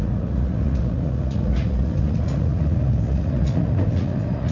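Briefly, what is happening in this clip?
71-931M Vityaz-Moscow low-floor tram running, a steady low rumble of its drive and wheels on the rails with a few short high clicks scattered through.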